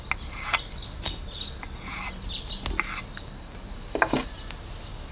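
A few soft scrapes and light taps of a spatula scooping icing out of a bowl and spreading it over a cake.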